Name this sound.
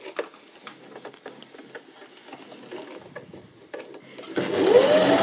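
sewing machine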